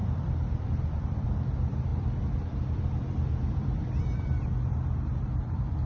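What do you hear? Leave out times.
Sports car engines running with a steady, deep drone.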